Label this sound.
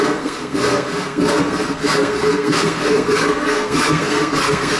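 handsaw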